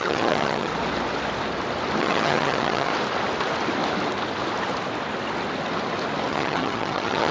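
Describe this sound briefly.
A small mountain river flowing, a steady rush of water.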